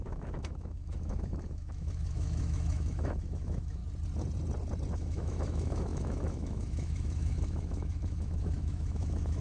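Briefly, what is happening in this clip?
1963 Chevrolet pickup's engine idling steadily.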